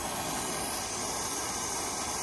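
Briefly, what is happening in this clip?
Brazing torch running with a steady hiss as its flame heats the copper line joints on a new heat pump reversing valve.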